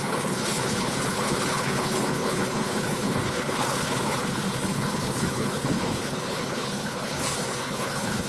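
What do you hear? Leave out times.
John Deere 8R tractors pulling KMC peanut pickers across the field.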